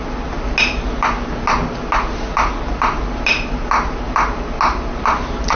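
Metronome clicking in three-four time, a little over two beats a second, with a brighter accented click on every first beat; it starts about half a second in.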